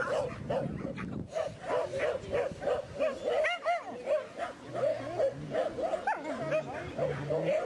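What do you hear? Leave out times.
A dog barking over and over in rapid, repeated barks, with people's voices underneath.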